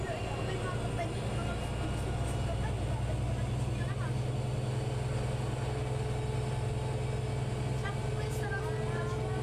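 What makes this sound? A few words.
bus engine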